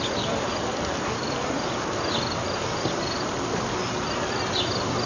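Insects chirping in a steady, evenly pulsed rhythm of short high notes, over a constant outdoor background hiss, with a few brief high calls now and then.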